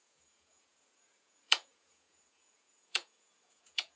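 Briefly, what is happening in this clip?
Rocker switches on a Blue Sea Systems 8-position switch panel being flipped, giving separate sharp clicks.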